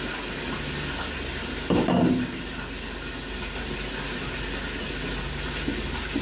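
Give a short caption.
Chicken afritada sizzling and simmering steadily in a pan on a gas burner.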